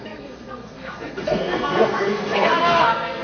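Many people talking at once in a large hall: overlapping chatter that swells louder about one and a half seconds in, then eases near the end.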